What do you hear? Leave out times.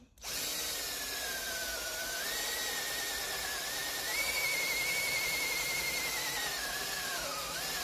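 Power drill boring through aluminium brackets into an aluminium seat back brace, the brackets' holes guiding the bit.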